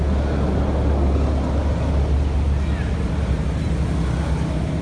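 Low, steady engine-like rumble that eases a little about three seconds in.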